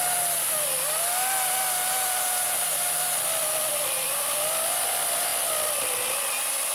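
EGO CS1800E 56V brushless battery chainsaw cutting through a log: a steady electric motor whine over a constant high hiss, the pitch dipping a few times as the chain bites under load.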